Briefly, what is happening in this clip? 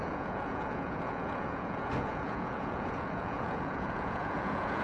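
Freight train's wagons running through at speed on the nearest track.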